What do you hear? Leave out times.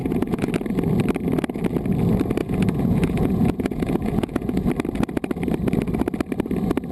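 Mountain bike riding over a gravel dirt road, heard through a bike-mounted action camera: a loud, steady, low rumble of tyre and frame noise and wind on the microphone.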